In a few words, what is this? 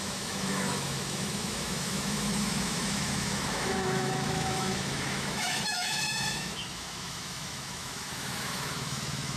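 floodwater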